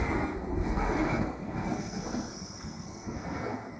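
R32 subway train pulling away into the tunnel, its rumble and wheel noise fading steadily as it recedes.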